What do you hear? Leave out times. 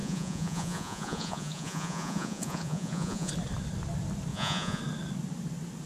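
Kayak paddling on a river: a double-bladed paddle dipping into the water, with small splashes and drips, beside an Intex K2 Challenger inflatable kayak.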